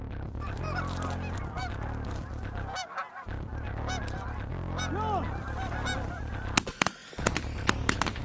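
A flock of Canada geese honking, many calls overlapping. From about six and a half seconds in, a ragged volley of shotgun shots breaks out among the honks.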